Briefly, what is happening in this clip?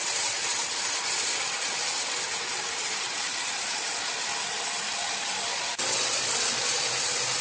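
Horizontal log band saw running, its blade cutting lengthwise through a dense ironwood block with a steady hiss.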